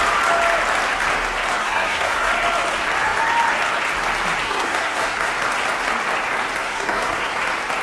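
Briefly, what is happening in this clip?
Concert-hall audience applauding.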